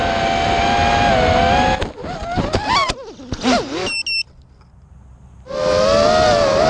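FPV racing quadcopter's brushless motors and propellers whining, the pitch shifting with throttle. About two seconds in it crashes, with knocks and the motors sputtering and sliding in pitch, then two short high beeps and a quieter pause before the motors spin back up.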